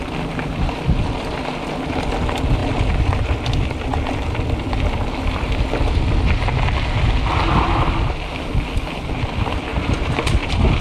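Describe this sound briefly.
Mountain bike riding over rough trail: steady wind buffeting on the microphone, with tyre noise and scattered rattling clicks from the bike.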